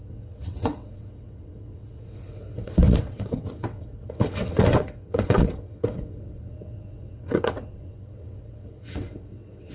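Cardboard kit boxes being handled and lifted out of a cardboard shipping carton: scattered knocks, scrapes and rustles, the loudest about four and a half seconds in.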